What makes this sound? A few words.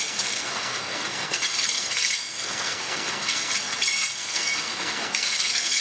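freight train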